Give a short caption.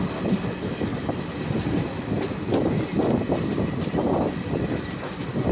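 Passenger train running along the track, heard from aboard: steady wheel and coach rumble with clacks over rail joints.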